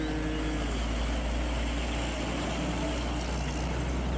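Heavy trucks, among them a Hino 500, driving past on a road: steady low engine rumble and tyre and road noise. A long pitched tone with overtones holds steady over it and stops about half a second in.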